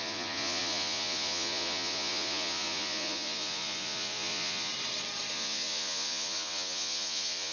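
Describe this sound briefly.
A loaded oil train accelerating past.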